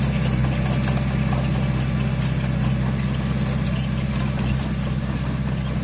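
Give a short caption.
Komatsu D20P crawler dozer's diesel engine running steadily as the machine works, with clanking and squeaking from its steel tracks.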